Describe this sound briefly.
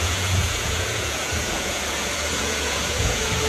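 Handheld hair dryer blowing steadily as a stylist dries long wet hair.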